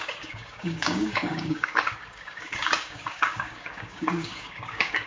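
Plastic-foil sachet of coconut cream powder crinkling and rustling as it is shaken and squeezed to empty the powder into a ceramic cup, with scattered sharp crackles throughout.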